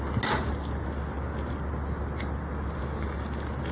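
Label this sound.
hand tool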